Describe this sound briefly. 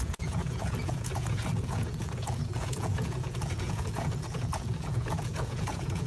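Hoofbeats of a Gelderlander horse being driven in harness.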